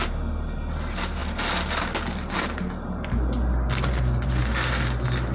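Black plastic courier pouch crinkling and rustling as it is cut open with scissors and handled, a dense run of irregular crackles.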